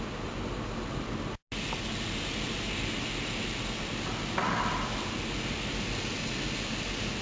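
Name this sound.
background noise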